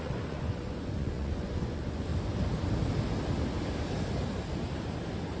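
Surf washing onto a beach, swelling about halfway through, with wind buffeting the microphone.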